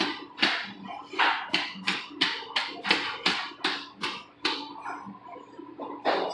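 Long knife making rhythmic cutting strokes through the skin and flesh along a bluefin tuna's back, about two to three sharp strokes a second. The strokes stop about four and a half seconds in, and one more comes about a second later.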